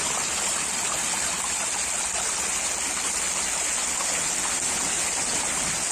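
Small waves breaking and washing over a pebble shore: a steady rush of surf.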